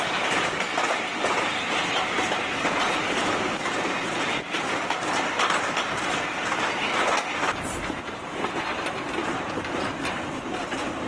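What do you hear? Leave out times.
Railway passenger coach running along the track: a steady rumble with wheels clattering over rail joints.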